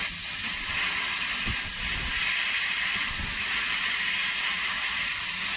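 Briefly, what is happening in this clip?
Raytools fiber laser cutting head hissing steadily as the assist-gas jet blows through its nozzle while it cuts thin gold-coloured sheet metal, with a thin high whine under the hiss.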